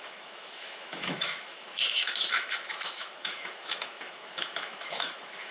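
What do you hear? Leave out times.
Light metal clicks and scrapes of a retainer snap ring being worked into its groove in the hub of a 1937 Ford rear brake drum, over a freshly driven wheel seal.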